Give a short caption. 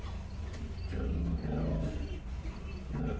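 Nursing sow grunting.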